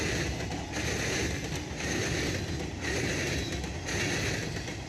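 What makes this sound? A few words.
freight train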